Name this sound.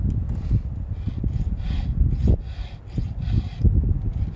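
chain file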